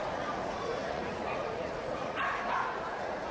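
A dog barking twice in quick succession, two short sharp barks a little past the middle, over a steady murmur of background voices.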